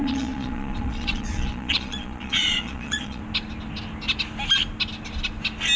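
Wild birds calling and chirping outdoors: many short high chirps throughout, with a louder call about two and a half seconds in. A steady low hum runs underneath.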